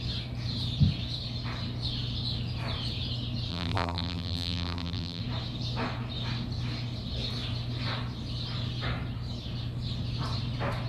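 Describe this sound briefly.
Sparrows at a seed feeder chirping: many short, scattered chirps over a steady high chatter, with a steady low hum underneath.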